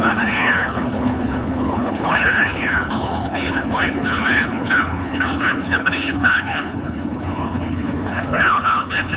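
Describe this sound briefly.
Modified race cars' engines running in a steady drone, with a man's voice talking over it at times.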